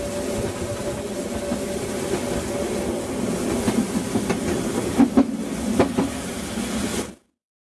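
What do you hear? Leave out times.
Harz narrow-gauge steam train running along the track: a steady rolling rumble with scattered clicks from the rails.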